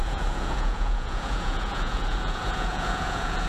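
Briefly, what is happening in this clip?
Go-kart engine running hard on track, its pitch rising and falling with speed through the corners, over a heavy low rumble of wind on the onboard camera's microphone.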